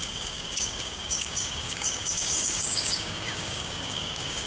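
Outdoor ambience: a steady high-pitched insect drone, with scattered bird chirps. There is a sharp click a little under a second in and a fainter one at about two seconds.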